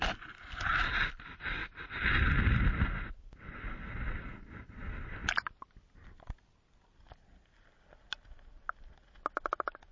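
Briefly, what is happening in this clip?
Handling noise from a waterproof camera being lowered from a dock into the lake.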